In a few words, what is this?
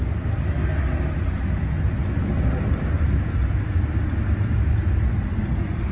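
car door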